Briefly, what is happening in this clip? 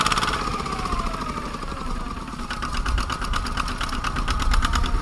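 Single-cylinder diesel engine of a Kubota two-wheel walking tractor chugging with a rapid even beat as it hauls a trailer across a rice field.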